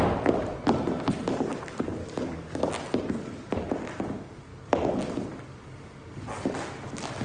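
Ballet pointe shoes knocking and brushing on a studio floor as dancers step, turn and land from a jump: irregular footfalls, with sharper strikes about half a second in, two and a half seconds in and four and a half seconds in.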